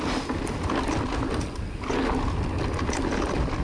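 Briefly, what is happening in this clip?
Riding noise of a Cube Stereo Hybrid 140 electric mountain bike running down a dirt trail: tyres rolling over the dirt and the bike jolting over bumps. It is steady and loud, with a few short dips.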